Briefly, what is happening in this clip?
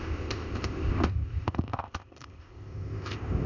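Wind buffeting the microphone, a loud steady low rumble, over small waves breaking on the shore.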